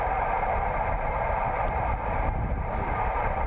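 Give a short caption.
Steady loud rush of wind and tyre noise from a bicycle rolling along asphalt, picked up by a handlebar-mounted GoPro Hero 3, with scattered brief clicks and knocks.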